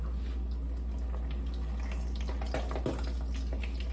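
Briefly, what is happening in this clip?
Milkfish frying in hot oil in a wok: a steady sizzle dotted with small crackles and pops, with a few sharper clicks now and then.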